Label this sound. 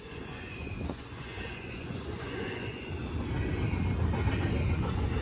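train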